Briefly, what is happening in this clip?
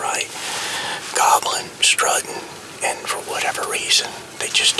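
A man whispering to the camera in short phrases with brief pauses, his voice low and breathy with sharp hissed consonants.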